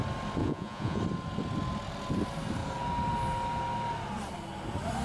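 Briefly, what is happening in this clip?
2000 Yale GLP065 LPG forklift's engine running while the truck is operated, its speed rising and falling repeatedly, with a whine whose pitch follows the engine speed.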